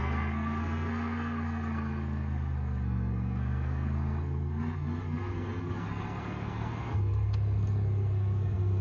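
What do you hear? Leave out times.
2001 Dodge Ram 1500's 318 Magnum (5.2 L) V8 pulling hard under heavy throttle, heard from inside the cab, being run hard to blow out carbon deposits.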